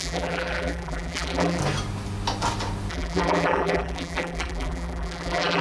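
New D.I.D 525 X-ring motorcycle drive chain clinking and rattling in scattered clicks as it is fed by hand around the front sprocket, with a longer, louder rattle near the end.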